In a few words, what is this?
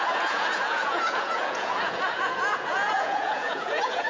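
audience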